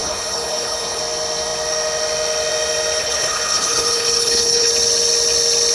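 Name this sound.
electric motor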